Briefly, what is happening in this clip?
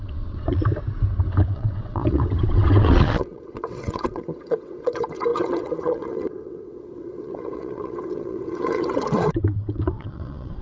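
Heavy shorebreak surf heard from a camera in the water: waves breaking and water washing around and against the camera. Stretches of deep rumble alternate with lighter rushing, and the sound changes suddenly several times.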